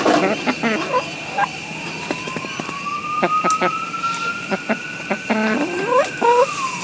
Beulah Park SA, Australia - Two Chickens
Two chickens at sunset. Recorded on iphone.
24 December